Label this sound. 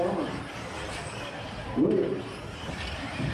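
voices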